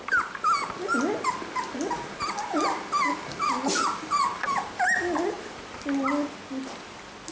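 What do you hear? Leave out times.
German shorthaired pointer puppies whimpering and yipping.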